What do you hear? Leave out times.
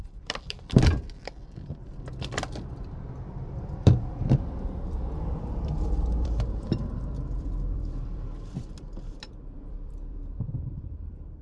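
Scattered clinks, taps and crinkles of tableware and plastic packaging being handled on a table: a plastic water bottle, a drinking glass and a plastic grape container.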